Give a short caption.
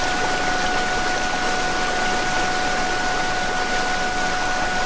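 Recorded waterfall rushing steadily, with a 'DNA repair' healing-frequency tone laid over it: two steady pure tones, the upper one an octave above the lower, held unchanging throughout.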